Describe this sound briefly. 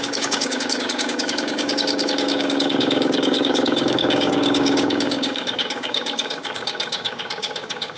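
Electric motor of a lapidary machine running, with a rapid, even ticking.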